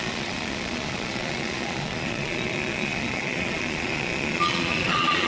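Steady hissing machine noise with a faint high whine from a CNC plasma cutting machine running. Near the end a short beep and a few louder knocks come in.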